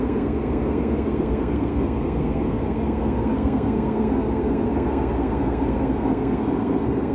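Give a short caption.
Electroputere 060-DA diesel-electric locomotive's diesel engine idling at a standstill, a steady low rumble.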